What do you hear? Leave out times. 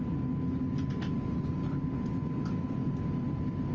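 Airbus A350-900's Rolls-Royce Trent XWB engines at low taxi thrust, heard inside the cabin as a steady hum with a thin whine on top.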